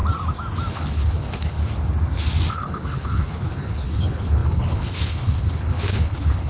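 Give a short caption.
Riverside ambience.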